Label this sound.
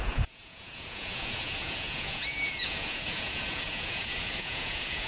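insects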